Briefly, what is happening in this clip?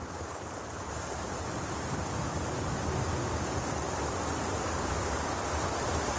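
Steady rush of surf washing over a shallow shore, with wind, slowly growing louder.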